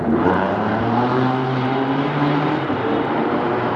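A vehicle engine running with a steady hum that rises slightly in pitch, over the general noise of city traffic.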